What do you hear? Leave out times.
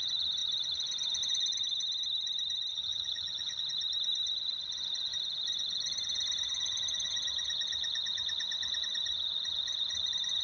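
A loud, continuous high-pitched squeal from the running Mitsubishi 4G13 1.3-litre engine, holding one pitch that sags slightly lower over time, with a fast warble.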